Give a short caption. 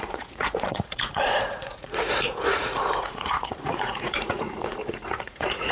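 Close-miked chewing of spicy tteokbokki rice cakes in sauce: wet, sticky mouth sounds with many sharp, irregular clicks and smacks.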